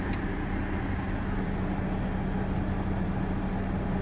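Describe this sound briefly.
Sterling truck's diesel engine idling steadily, heard from inside the cab.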